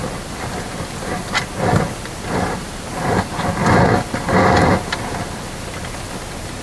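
Hedgehog pushing through the entrance and moving about inside a plastic feeding box: a run of short scraping, rustling bursts that grow louder, loudest about three and a half to four and a half seconds in, with a few sharp clicks.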